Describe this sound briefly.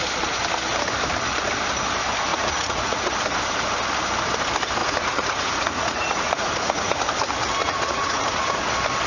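Steady running noise of a minimum-gauge passenger train heard from inside a coach: wheels rumbling and rattling over the rails.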